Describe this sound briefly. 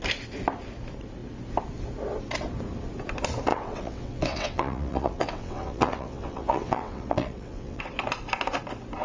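LEGO plastic bricks being handled and pressed together: a busy run of small clicks and clattering rattles as pieces are picked up and snapped onto the model.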